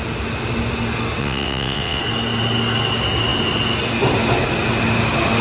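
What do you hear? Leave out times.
New York City subway train running in the underground station, its rumble growing steadily louder. Under the rumble is a steady low hum, and over it a thin high whine.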